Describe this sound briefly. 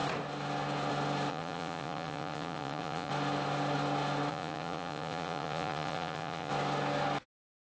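A semi-automatic tabletop skin-pack sealing machine running with a steady mechanical hum.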